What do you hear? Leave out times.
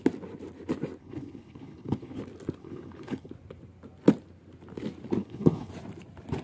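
Plastic bubble-wrap packaging crinkling and a cardboard box being handled and its flaps opened, with scattered clicks and knocks.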